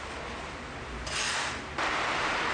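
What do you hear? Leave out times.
A steel shovel scraping and knocking on a concrete floor as wet concrete is mixed and shovelled.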